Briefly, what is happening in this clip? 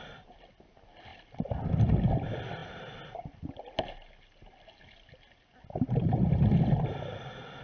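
A diver's breath bubbling out of a regulator underwater.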